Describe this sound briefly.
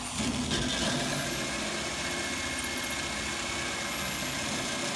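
Corded electric drill spinning a hole saw through a steel car frame rail, cutting a hole to notch the rail for a tube.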